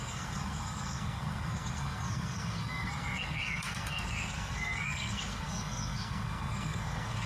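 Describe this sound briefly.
Birds calling: repeated short, high, falling chirps and a few lower warbling calls over a steady low background noise.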